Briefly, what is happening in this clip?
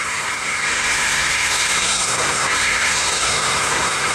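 Car with a bad transmission running: a harsh mechanical grinding with a faint steady whine in it, the sign of a failing gearbox.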